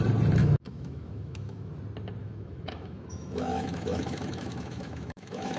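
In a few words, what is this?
sewing machine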